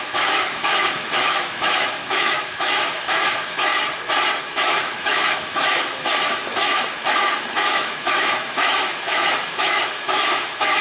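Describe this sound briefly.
A 1907 Baldwin 2-6-0 steam locomotive standing under steam with a steady hiss.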